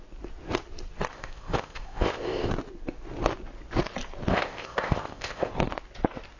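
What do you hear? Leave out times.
Crushed matcha ice being bitten and chewed, a steady, dense run of rapid crunches.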